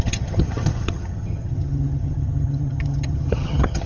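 A few light knocks and rustles from hands handling a freshly landed pike in a boat, over a low steady hum. The knocks fall about half a second and a second in, and again near the end.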